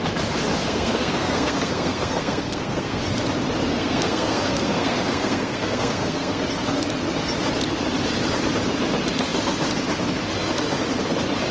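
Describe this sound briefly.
Double-stack intermodal container freight train passing: a steady rumble of steel wheels on the rails with a clickety-clack from the well cars' wheels.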